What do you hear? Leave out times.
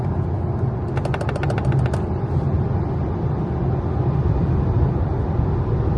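Steady tyre and road noise inside the cabin of a Tesla Model Y driving at motorway speed.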